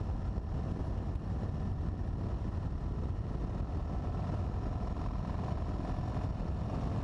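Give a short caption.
Motorcycle engine running at road speed under heavy wind rumble on a bike-mounted microphone.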